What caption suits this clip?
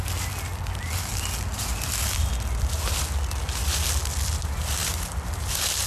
Soundscapes > Nature
Walking on Leaves
Me walking on a bunch of crunchy leaves in a park in Brazil. It was a Friday morning, so it was very quiet. I was recordind a short film with some friends (you can hear them clapping and cheering towards the end #0:16 is when they start) and needed to get some stepping sounds. I recorded this on the voice memos app on my phone.
Field-Recording, Steps, People, Birds, Walking, Grass